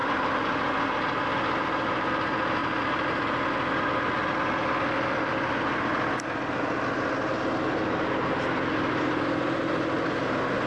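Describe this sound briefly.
Peterbilt semi truck's diesel engine idling steadily.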